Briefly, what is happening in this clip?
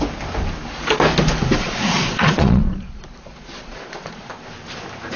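A door being handled with a few knocks and thumps.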